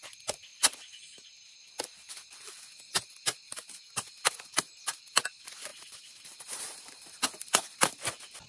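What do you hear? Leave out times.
A machete chopping sugarcane stalks, cutting seed cane into lengths for planting.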